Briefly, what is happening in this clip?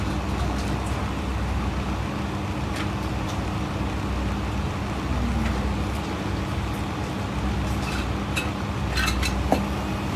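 Steady low background hum and rumble.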